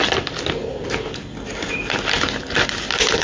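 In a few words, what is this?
plastic bag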